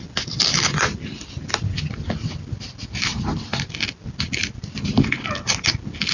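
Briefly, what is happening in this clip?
Paper stickers being peeled off a sticker sheet's backing while the sheet is handled, in short, irregular crackling and rustling spurts with pauses between them.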